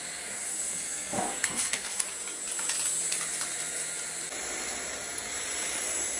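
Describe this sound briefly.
Cordless stick vacuum cleaner running with a steady high whine.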